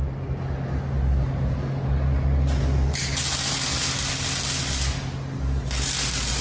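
Arc welding on a steel car frame: the arc crackles and hisses in separate runs, a brief one about two and a half seconds in, a longer one of about two and a half seconds, and another starting near the end, over a steady low hum.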